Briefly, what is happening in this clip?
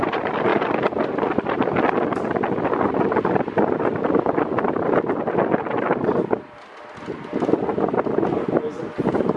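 Arno Silence Force 40 cm electric desk fan running: a steady rush of moving air.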